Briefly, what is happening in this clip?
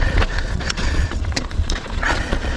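Mountain bike ridden up a rocky trail: tyres on rock and the chain and frame clattering in many small knocks over a low rumble.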